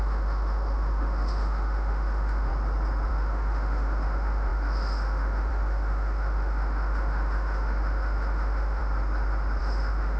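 Steady low rumble and hiss of background noise, unchanging in level, with a few faint high ticks.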